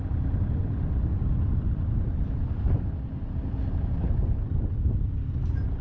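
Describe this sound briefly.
Heavy truck running steadily on the road: an even low engine and road rumble with a faint steady drone.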